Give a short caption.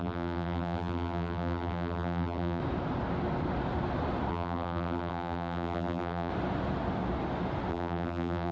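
EH200 electric locomotive running slowly through a station with a 413 series EMU in tow.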